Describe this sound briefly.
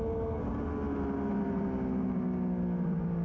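Triumph Daytona 675's three-cylinder engine under hard racing use, recorded on board: its pitch climbs in steps through the gears under acceleration and falls back under braking, again and again.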